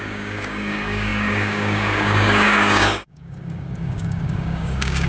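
A passing motor vehicle growing steadily louder for about three seconds, then cut off abruptly. A steady low hum with a few faint clicks follows.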